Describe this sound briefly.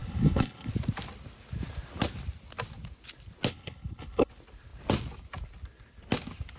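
Kukri chopping into a log.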